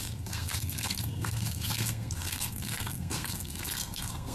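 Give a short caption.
A hand mixing raw chicken pieces into a thick, wet chilli-masala marinade in a bowl: many short, irregular wet squishing and slapping sounds as the pieces are worked and pressed.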